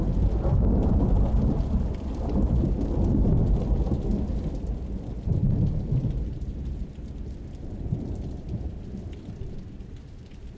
Four Thunder Claps from a line of storms that passed through Owensboro in Western KY Dec 10 2021. Sorry but I did not edit the clipping - which is not really that bad.